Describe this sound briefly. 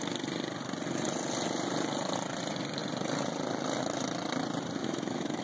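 A pack of racing lawn mowers running steadily around the track, their factory-stock single-cylinder engines governed to 3650 rpm, swelling and fading a little in level.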